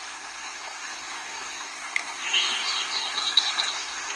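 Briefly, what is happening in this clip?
Songbird singing.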